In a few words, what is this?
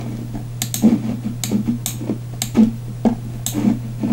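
computer mouse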